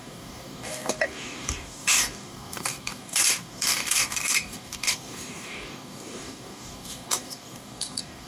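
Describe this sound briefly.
Thin aluminium sheet cut from a beer can being handled and bent by hand on a wooden desk: scattered sharp crinkles, clicks and light taps in several clusters, with quieter gaps between.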